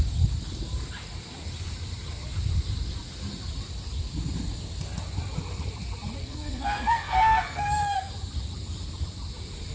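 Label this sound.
rooster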